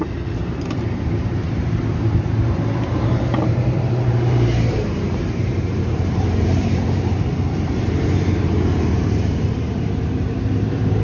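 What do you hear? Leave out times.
Street traffic: motor vehicle engines running and passing, their hum rising and falling.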